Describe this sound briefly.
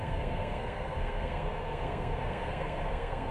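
Passenger train running at speed, heard from inside the carriage: a steady rumble of wheels on the rails.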